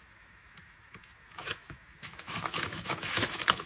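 Paper banknotes rustling and a clear plastic binder pocket crinkling as cash is pulled out and handled. It is faint, and it starts about one and a half seconds in.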